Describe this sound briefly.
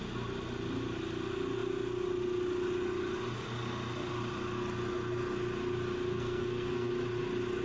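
Electric rotary floor machine running with its pad scrubbing carpet: a steady motor hum that wavers slightly in pitch and loudness as the machine is swung across the pile.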